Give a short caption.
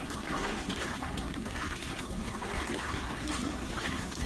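Rustling of wet grass and leaves with small splashes, as someone wades through a flooded, overgrown field.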